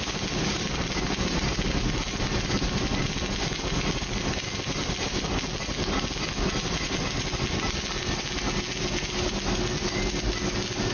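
MIG welding arc crackling steadily as the wire feeds into the weld, a dense, even frying sound.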